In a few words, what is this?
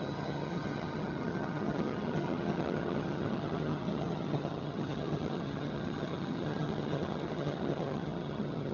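train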